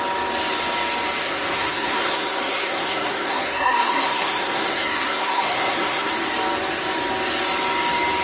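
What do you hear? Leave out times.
Roomba robot vacuum running across a tiled floor: a steady whir of its vacuum motor and brushes, with a few steady humming tones.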